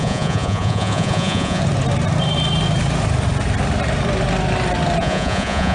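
Steady low rumble of street traffic, with two brief high tones about one and a half and two and a half seconds in.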